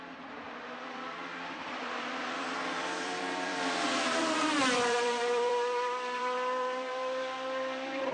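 A sports prototype race car's engine at full throttle, growing louder as the car approaches. About halfway through it passes close by with a sharp drop in pitch, then holds a steady high engine note as it pulls away. Near the end the engine note falls and there are a few sharp crackles.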